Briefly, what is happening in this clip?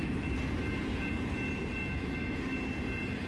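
Freight train passing at speed: the steady rumble and clickety-clack of autorack cars rolling over the rails.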